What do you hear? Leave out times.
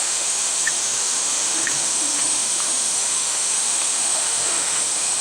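Water sloshing and lapping around a swimming polar bear pushing a plastic cone through the pool, over a steady high hiss, with a few faint short ticks.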